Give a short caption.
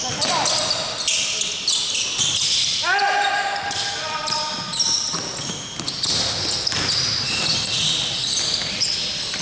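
A basketball bouncing on a hardwood gym floor, with players' shouted calls, all echoing in a large sports hall.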